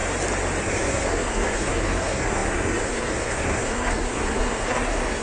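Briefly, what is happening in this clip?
Shallow stream rippling steadily over stones.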